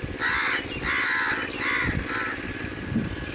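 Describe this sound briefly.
Crows cawing in runs of three or four short calls, several times over, above a low steady hum with occasional low thuds.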